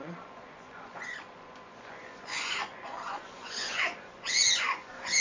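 Canada lynx kittens mewing: a series of short, high calls that each fall in pitch, coming louder and closer together toward the end.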